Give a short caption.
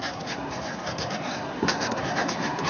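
Black felt-tip marker writing on lined paper: a quick, irregular run of short scratching strokes as letters are written.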